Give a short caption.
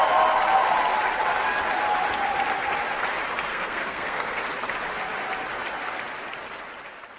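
Large concert-hall audience applauding, with cheering voices over the clapping.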